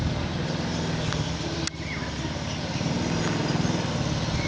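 A motor vehicle's engine running steadily at idle, with a single sharp click a little under two seconds in.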